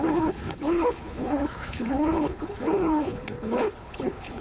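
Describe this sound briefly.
A litter of newborn Volga Wolfhound puppies whimpering and squeaking: many short calls, each rising and falling in pitch, overlapping one after another.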